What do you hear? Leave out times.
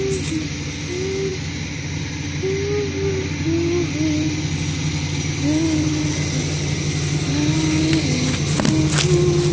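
A voice humming a slow tune in short, slightly bending notes, over a steady low rumble.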